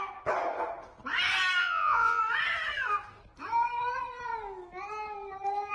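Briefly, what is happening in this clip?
Cats in a hostile standoff.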